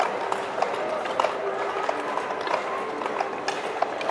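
Speed-skating rink ambience: a steady noisy background with many scattered sharp clicks and knocks at uneven spacing, and faint distant voices.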